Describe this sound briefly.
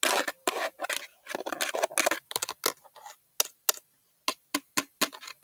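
Paper clips worn on the fingernails tapping and clicking irregularly against a small object, in quick runs and single taps.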